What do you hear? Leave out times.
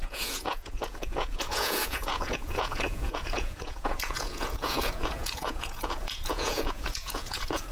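Close-miked eating: a person biting and chewing spicy sauce-coated skewered food with wet, sticky smacks and crunches.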